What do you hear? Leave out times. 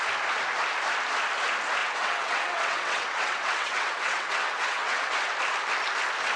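Theatre audience applauding.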